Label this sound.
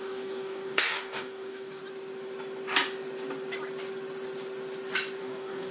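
metal parts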